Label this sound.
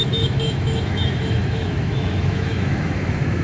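traffic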